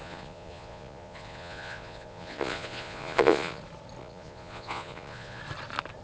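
Boots scraping and crunching on snow-covered ice as an angler shifts from kneeling to standing while fighting a fish. There are a few separate scrapes, the loudest about three and a half seconds in.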